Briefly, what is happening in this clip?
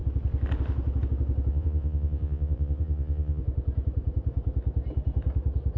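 Motorcycle engine running with a steady, rapid pulsing beat.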